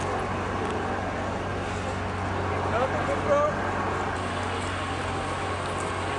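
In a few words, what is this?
engine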